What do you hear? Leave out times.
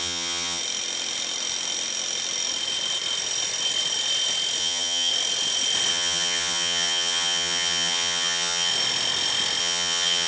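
Electric drill with a 5-inch core bit cutting a hole through the basement's concrete floor.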